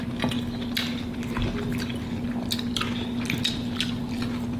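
Two people chewing and biting into panko-crusted fried crab balls up close, with scattered small crunches and mouth clicks. A steady low hum runs underneath.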